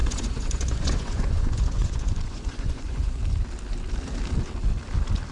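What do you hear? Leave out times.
Wind buffeting the microphone of a camera on a mountain bike rider at speed, over the rumble of knobby tyres on a dirt trail and the light clatter of the bike over rough ground.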